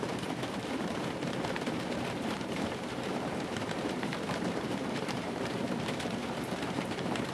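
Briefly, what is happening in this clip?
Steady rain falling on an old car's roof and windshield, heard from inside the cabin, with many small ticks of single drops hitting the metal and glass.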